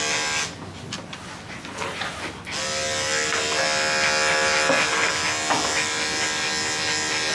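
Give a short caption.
Electric dog clippers fitted with a #7 blade, running with a steady buzz while clipping the coat on a small dog's body.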